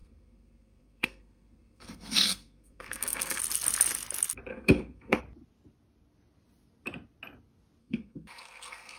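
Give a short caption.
Water poured from a jug into the base of a stainless-steel moka pot in two stretches.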